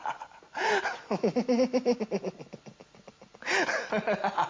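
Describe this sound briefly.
A person laughing in runs of quick, breathy pulses, sliding down in pitch. The laughter breaks off abruptly several times where the recording drops out.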